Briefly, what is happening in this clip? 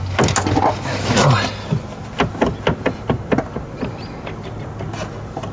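Metal clicks, knocks and scraping from a car's windshield wiper linkage being worked by hand, its joints pushed and moved under the cowl.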